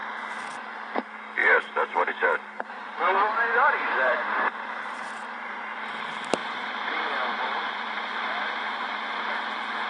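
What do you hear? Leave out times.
CB radio receiver putting out steady static hiss, with weak, garbled voices of distant stations fading in and out a few times.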